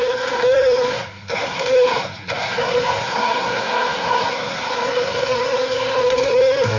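Electric winch motor whining at one steady pitch as it pulls a mud-stuck 4x4 forward. It stops briefly about one and a half seconds in and again around two and a half seconds.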